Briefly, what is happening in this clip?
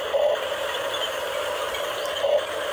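Huina radio-controlled toy excavator's small electric motors and plastic gears whirring steadily as the arm lowers the bucket into water.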